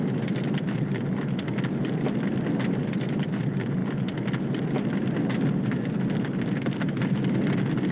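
A polyurethane-foam couch covered in polypropylene fabric burning as a fire grown out of control: a steady rush of flames with rapid crackling throughout.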